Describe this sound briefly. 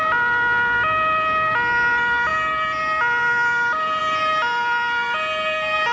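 German two-tone fire-engine sirens (Martinshorn) sounding their alternating high-low notes as fire engines pass.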